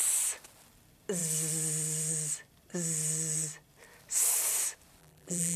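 A woman's voice alternating held 'sss' and 'zzz' sounds, about a second each: s, z, z, s, z. The voiceless s is a plain high hiss. The voiced z adds a low buzz from the vocal folds vibrating under the same hiss, showing the voiced–voiceless contrast.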